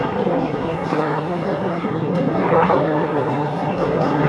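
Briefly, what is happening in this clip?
Agusta A109E helicopter flying low overhead: the steady whine of its twin turbine engines mixed with main rotor noise, swelling in loudness a couple of times as it passes.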